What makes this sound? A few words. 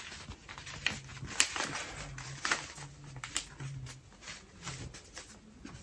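paper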